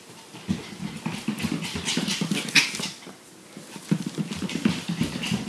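A Coton de Tulear puppy and a person running across a hardwood floor. There are two spells of quick, dense patter from feet and paws, one starting about half a second in and the next about four seconds in.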